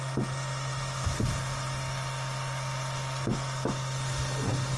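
Sharp clicks and knocks on a wooden tabletop as a small battery and its snap connector are handled and set down, five or six separate knocks over a steady low hum.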